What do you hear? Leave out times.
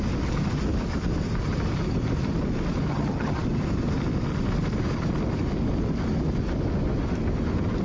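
Steady, loud rumble of wind on a handlebar-mounted camera's microphone, mixed with tyre and bike noise from a mountain bike riding a dirt singletrack.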